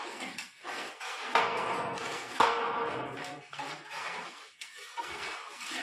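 Hammer blows while a wooden door frame is being fitted: two loud strikes about a second apart, each with a short ring, among lighter knocks.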